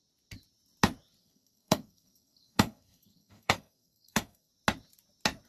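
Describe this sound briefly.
Knife chopping a bone-in chicken on a wooden block.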